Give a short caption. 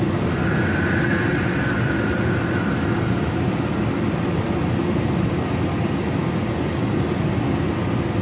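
Underwater recording of humpback whales: a steady deep rumble and hiss.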